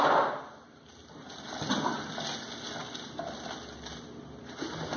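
Plastic wrapping crinkling and rustling as plastic-wrapped cookware is handled inside a cardboard box, with a loud burst of rustle right at the start and lighter, irregular crinkling after.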